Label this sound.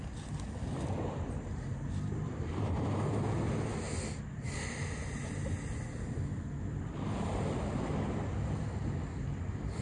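breathing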